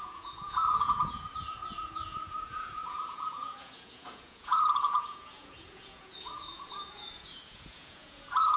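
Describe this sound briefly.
Zebra dove (perkutut) cooing: a long trilled coo.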